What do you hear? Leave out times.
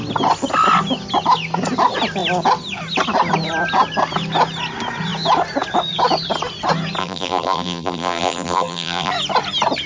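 A flock of native chickens feeding: hens clucking and chicks peeping, over many quick pecking taps on bare ground.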